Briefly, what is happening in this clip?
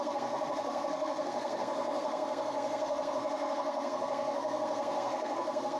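Air compressor running steadily for the spray gun: a constant, unchanging machine hum with a fainter hiss above it.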